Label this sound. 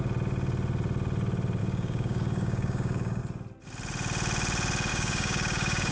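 boat engine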